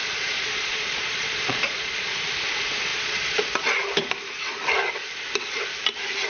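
Bacon, hog jaws, onion, bell pepper and freshly added green onion sizzling steadily as they fry in oil in a pot. About three and a half seconds in, a metal spoon starts stirring, scraping and clinking irregularly against the pot.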